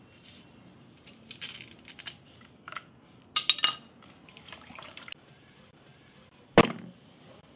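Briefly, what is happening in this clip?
Water splashing and sloshing in a plastic bowl as onion, ginger and leaves are rinsed, in several short bursts.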